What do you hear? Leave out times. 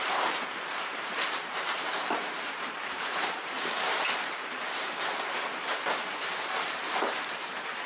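Handling noise: rustling with scattered, irregular clicks as a drink can is handled and turned close to the microphone.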